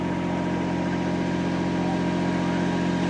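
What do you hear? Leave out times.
Diesel locomotive engine idling, a loud, steady low throb with a thin constant whine above it.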